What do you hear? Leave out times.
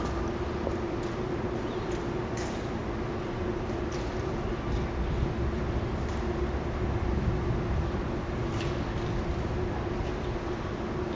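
Steady outdoor background noise with a constant low hum, dotted with faint high clicks and one short falling chirp late on.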